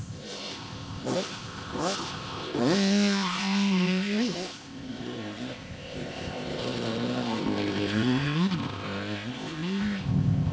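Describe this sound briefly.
Several youth mini dirt bikes racing past one after another, their small engines revving up in rising pitch and dropping off sharply over and over as the riders throttle and shift through a turn.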